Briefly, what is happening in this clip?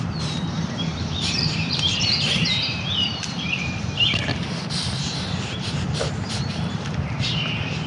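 Songbirds chirping and singing on and off throughout, over a steady low hum. Scattered soft clicks and rustles come from goats pulling at and chewing a handful of weeds.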